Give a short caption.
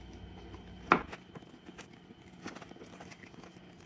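Rolling pin pressing a slice of bread flat on a plastic cutting board: quiet rolling with a few light knocks.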